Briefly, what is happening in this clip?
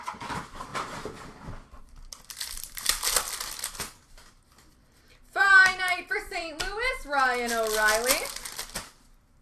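Plastic wrapping and foil card-pack wrappers crinkling and tearing in irregular bursts, with sharp little knocks as packs are handled and opened.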